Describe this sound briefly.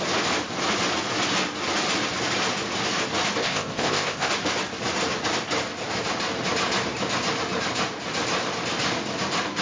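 A group of Perchten ringing large sheet-metal bells hung on chains, shaken together in an unbroken, dense clanging with a rapid clatter of strikes.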